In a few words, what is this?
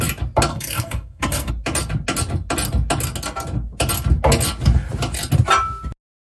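ratchet wrench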